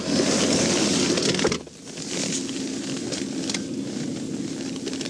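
Loud rush of wind and passing traffic on a body-worn microphone, cut off suddenly by a thud about one and a half seconds in, like a car door shutting. After it comes a quieter steady hum with scattered clicks, as from inside a closed patrol car.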